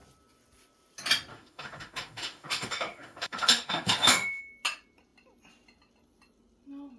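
Metal kitchenware clattering and clinking, pots, pans and utensils knocked against each other. It starts about a second in and stops near the five-second mark, with one short metallic ring near the end.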